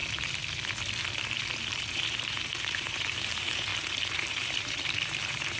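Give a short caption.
Beef slices sizzling in hot oil in a wok: a steady crackle of many small pops.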